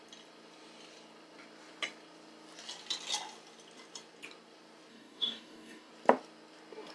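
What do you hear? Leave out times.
Metal cutlery clinking and scraping against plates and glass bowls during a meal, in scattered single clinks.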